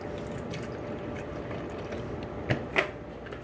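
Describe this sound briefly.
Liquid pouring in a steady stream from a carton into a plastic blender jar.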